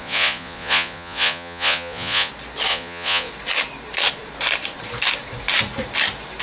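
Minced meat being mixed with eggs in a bowl: a steady rhythm of short mixing strokes, about two a second.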